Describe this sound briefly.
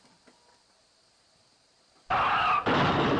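Saturn S-Series car with its freshly rebuilt DOHC four-cylinder engine driving on gravel, heard in a few short clips, the engine note rising as it accelerates.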